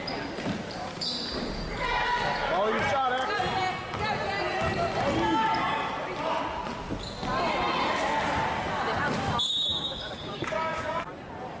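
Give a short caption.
A basketball being dribbled and bounced on a gym floor during play, a run of short thuds, under a steady background of spectators' voices.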